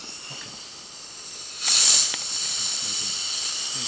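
Dental equipment at the chair giving a high-pitched hiss with a whistling tone, quieter at first, much louder from about one and a half seconds in, then cutting off suddenly about half a second before the end.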